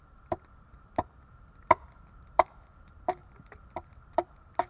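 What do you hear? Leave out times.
Hatchet blows into an upright log, splitting it lengthwise.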